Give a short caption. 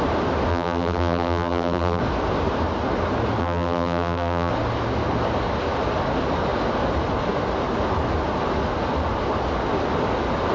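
Steady road noise inside a moving car: tyres running on a wet, slushy highway, with the engine's low drone underneath.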